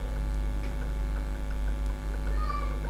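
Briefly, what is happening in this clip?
Steady low electrical hum.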